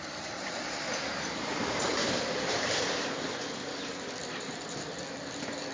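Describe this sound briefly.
Outdoor roadside ambience with indistinct voices.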